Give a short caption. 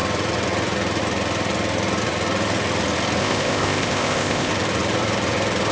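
Heavy diesel engine running steadily, an even low drone that holds the same pitch throughout.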